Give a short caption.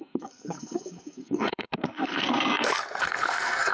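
Water gurgling and bubbling around a kayak-mounted camera that is under the surface as the kayak capsizes, muffled and full of sharp clicks and knocks.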